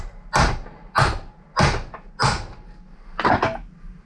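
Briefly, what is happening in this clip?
Metal clanks and scrapes from a steering tie rod and its adjusting sleeve being worked in a bench vise.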